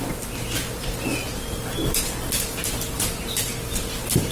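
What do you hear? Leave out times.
Chihuahua and cat play-fighting on a blanket-covered couch: irregular scuffs, taps and rustles of paws and claws scrabbling on fabric, with a few sharper knocks.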